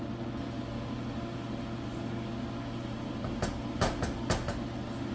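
Wooden spatula stirring khichdi in a metal pan over a steady hum, then a quick run of about five sharp knocks past the middle as the spatula strikes the pan.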